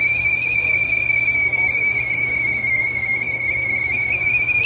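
Stovetop whistling kettle whistling steadily at the boil: one high, steady shrill tone that wavers briefly upward near the end.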